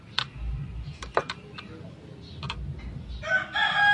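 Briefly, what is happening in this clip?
A few light clicks and scrapes of a spoon stirring noodles in a small metal wok.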